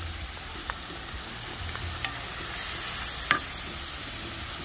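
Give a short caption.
Curry paste sizzling as it fries in hot oil with onions and tomatoes in a stainless steel pan, stirred with a wooden spoon.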